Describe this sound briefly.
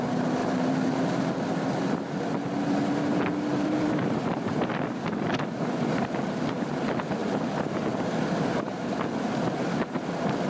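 Car engine pulling hard under acceleration.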